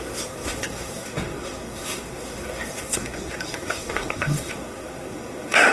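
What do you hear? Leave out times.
Clinks and taps of a small stainless steel prep bowl against a glass mixing bowl while garlic is scraped out of it.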